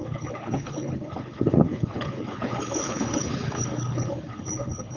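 Engine of the camera's vehicle running steadily while driving over a rough, potholed dirt road, with constant rattling and jolts, and a loud thump about one and a half seconds in.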